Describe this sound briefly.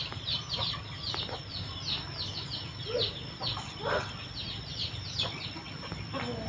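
Birds calling.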